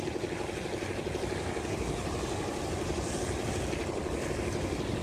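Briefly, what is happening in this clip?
TCDD DE 24000 diesel-electric locomotive's engine running with a steady drone under power, heard from a coach further back in the train along with the rush of the moving train.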